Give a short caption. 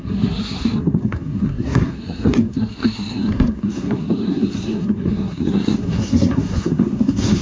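Handmade toy washing machine running: its small motor hums steadily as the plastic drum turns, with irregular knocking and rattling from the drum and the wet towel tumbling inside.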